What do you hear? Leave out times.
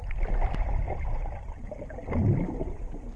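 Underwater recording from a camera carried by a swimming freediver: water rushing and gurgling against the camera with a low rumble and scattered sharp clicks.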